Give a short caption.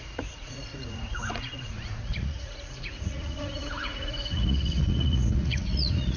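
Birds chirping and trilling.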